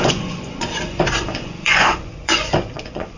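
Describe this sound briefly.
Metal spoon stirring a thick kurma gravy in a non-stick pan, with irregular scrapes and knocks of the spoon against the pan.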